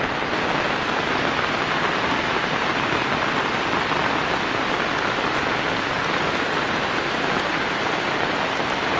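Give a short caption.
Heavy rain falling steadily on a wet road, a constant even hiss with no letup.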